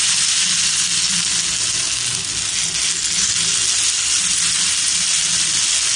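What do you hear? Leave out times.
Cucumber and semolina batter sizzling on a hot oiled dosa griddle.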